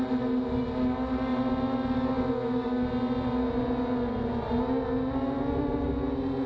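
MJX Bugs 3 quadcopter's brushless motors and propellers whining steadily in flight, heard up close from a camera mounted on the drone, with a brief dip in pitch a little past the middle.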